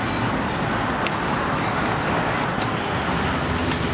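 Steady outdoor street noise with passing traffic, with a few light clicks scattered through.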